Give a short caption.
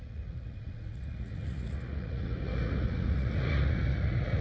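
Airplane flying low overhead.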